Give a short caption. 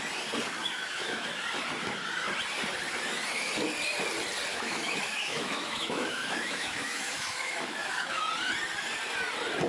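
Several R/C trophy trucks racing, their motors whining and rising and falling in pitch with throttle, with frequent short knocks from the trucks bouncing over the dirt track.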